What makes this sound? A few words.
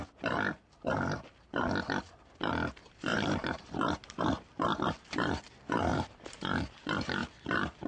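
warthog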